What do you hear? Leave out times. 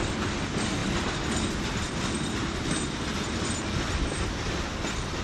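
Freight cars of a long freight train rolling past: tank cars and covered hoppers giving a steady rumble of wheels on rail, with a clickety-clack as the wheels cross the rail joints.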